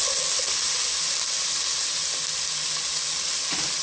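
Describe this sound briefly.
Chopped onion sizzling as it fries in hot oil in a pot, with a wooden spoon stirring and knocking against the pot.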